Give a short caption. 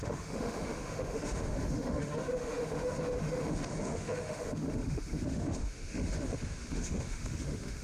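Wind buffeting the camera microphone over the continuous rumble and rattle of a full-suspension mountain bike rolling over a dirt singletrack, with frequent small knocks from roots and rocks.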